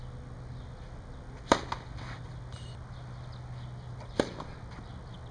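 Three sharp tennis ball impacts, about one and a half seconds in, about four seconds in and near the end, the first the loudest, over a steady low hum.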